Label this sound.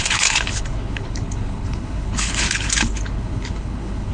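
paper bag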